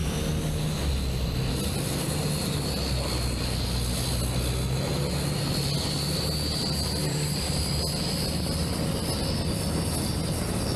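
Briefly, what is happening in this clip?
Heavily tuned turbocharged Isuzu 4JJ four-cylinder diesel of a longtail boat running hard at speed.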